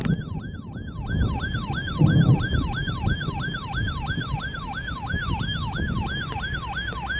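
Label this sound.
siren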